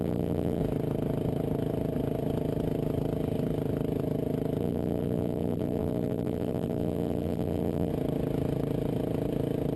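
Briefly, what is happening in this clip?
Motorcycle engine running loudly at one steady pitch, with no revving up or down.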